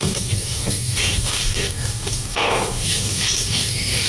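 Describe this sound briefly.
Scattered plastic clicks and rattles from hands handling wiring-harness connectors under a truck dashboard, over a steady low hum.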